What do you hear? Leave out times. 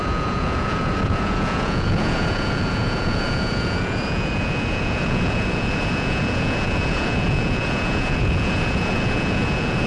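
A small electric FPV plane's Sunnysky 1240kv brushless motor and 8x6 propeller in flight: a steady rush of noise with a high motor whine that steps up and down in pitch several times as the throttle changes.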